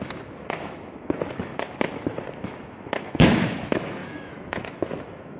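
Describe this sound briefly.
Aerial fireworks going off in a continuous run of bangs and pops.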